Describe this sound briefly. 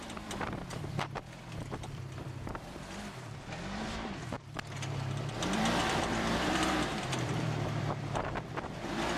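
Polaris RZR XP side-by-side's engine revving up and easing off over and over while driving a rough dirt trail, with tyre, gravel and wind noise underneath.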